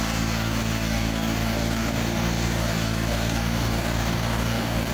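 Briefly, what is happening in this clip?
John Deere 318 garden tractor's two-cylinder opposed Onan engine running steadily, powering a front-mounted snowblower as it throws snow.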